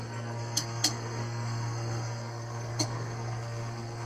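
Steady low hum with three short, sharp clinks of kitchen utensils: two close together about a second in, one about three seconds in.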